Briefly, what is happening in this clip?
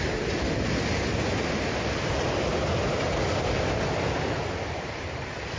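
Lake Michigan surf breaking and washing up on a sandy beach.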